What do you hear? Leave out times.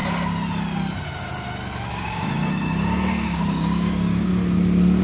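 Smittybilt X2O electric winch whining under load, its pitch wavering as the pull varies. Under it a vehicle engine runs, its revs rising and falling.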